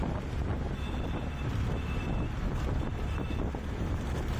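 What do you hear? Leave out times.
Riding in an open-sided auto rickshaw at road speed: the rickshaw's small engine runs with a steady low rumble under wind buffeting the microphone.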